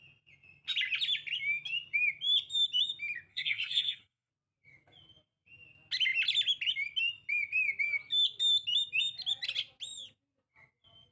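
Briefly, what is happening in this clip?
A young Oriental magpie-robin singing.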